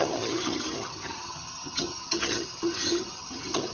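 A metal ladle stirring watery aloo gosht curry in a metal pot: liquid sloshing, with a few sharp clinks of the ladle against the pot.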